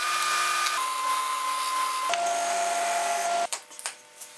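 Disc sander running with beech wood parts pressed against the disc: a steady whirring hiss whose pitch steps a couple of times. It stops a little past halfway, followed by a few sharp wooden knocks as the pieces are handled and set on the bench, the loudest near the end.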